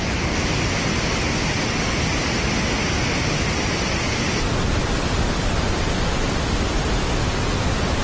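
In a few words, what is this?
pink noise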